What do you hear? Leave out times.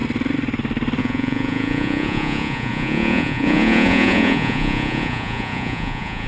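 KTM 525 EXC enduro motorcycle's single-cylinder four-stroke engine under way on a dirt trail, its pitch rising and falling with the throttle.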